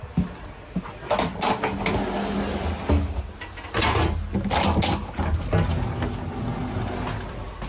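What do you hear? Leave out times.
Passenger railway coach end doors and handle clunking open and shut between coaches.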